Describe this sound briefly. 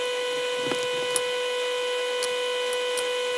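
Cordless drill-driver running in short bursts on the screws of a ceiling light fixture.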